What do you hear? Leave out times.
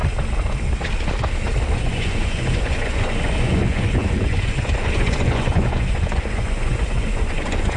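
Mountain bike riding fast down a dirt trail: wind buffeting the microphone over the sound of the tyres rolling on dirt and dry leaves, with the bike rattling over bumps.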